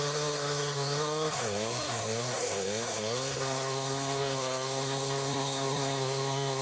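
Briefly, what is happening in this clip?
Gasoline chainsaw running at high revs as it cuts into a coconut palm trunk, its engine note dipping and recovering again and again as the chain bites into the wood.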